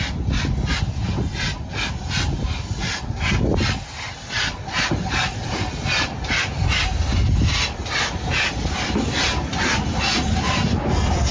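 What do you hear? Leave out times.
GWR Manor-class 4-6-0 steam locomotive 7812 running slowly along a platform.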